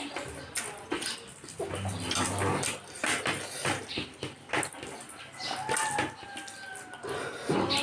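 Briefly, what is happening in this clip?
Close-up hand-eating sounds: fingers mixing rice and pork curry on a plate, with wet chewing and lip smacks, heard as a string of small clicks and squelches.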